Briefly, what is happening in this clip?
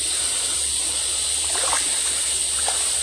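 Shallow stream running steadily over a sandy bed, with a few soft splashes as bare feet wade through it.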